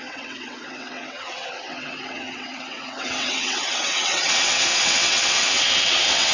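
Mighty Mule gate-opener arm's 12 V motor and gearbox running as it swings the gate closed, with a steady hum that stops about three and a half seconds in. From about four and a half seconds in, a loud, steady rushing noise covers everything.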